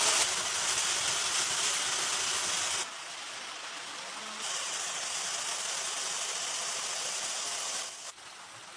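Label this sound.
stream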